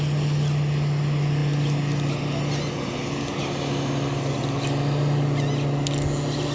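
An engine running steadily, a constant low hum with no change in speed.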